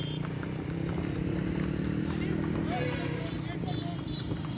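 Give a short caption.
Horse hooves clip-clopping fast on asphalt as horse carts race along the road, over a steady engine drone from traffic running alongside.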